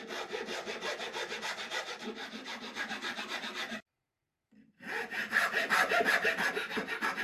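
Flat steel hand file rasping across the edge of a thin Baltic birch plywood piece in quick back-and-forth strokes, filing out a notch. The filing stops about three and a half seconds in and starts again, louder, about a second later.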